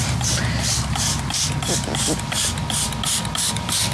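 Hand trigger spray bottle being pumped rapidly, each squeeze a short hiss of mist, about three a second.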